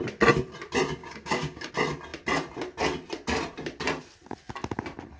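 Hand pump being worked in quick strokes, about two to three a second, drawing the water out of a toilet bowl through a hose. Near the end a quick run of clicks comes just before it stops.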